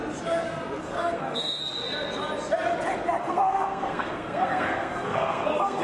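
Spectators' voices shouting and talking over each other in a gymnasium crowd at a wrestling match. About one and a half seconds in, a steady high tone sounds for about a second.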